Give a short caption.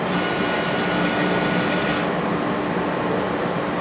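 Steady hum of a bottle measurement machine.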